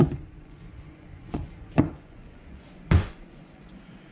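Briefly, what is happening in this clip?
Containers being set down on a pantry shelf: four hard knocks and clunks.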